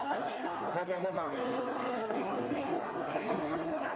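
Several people talking at once: loud, overlapping chatter with no single voice standing out.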